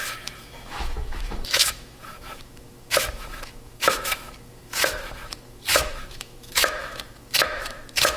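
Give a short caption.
Chef's knife slicing a Korean green onion (dae-pa) into thin strips on a wooden cutting board.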